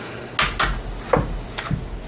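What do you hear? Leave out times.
Irregular light clicks and ticks of a screwdriver working the small screws of a CPU cooler mounting bracket, with a few sharper knocks among them.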